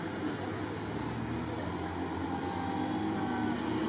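Off-road 4x4 engines running hard and revving as the vehicles push through a muddy water crossing, with mud and water splashing.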